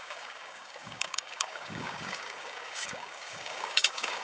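Nylon gill net and its plastic floats being handled as fish are picked out: faint rustling with scattered light clicks, a small cluster of them near the end, over a steady low hiss.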